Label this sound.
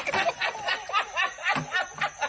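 laughter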